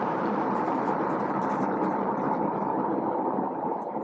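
A steady, even rushing noise that cuts in suddenly and holds level, with faint short scratches of a marker writing on a board over it.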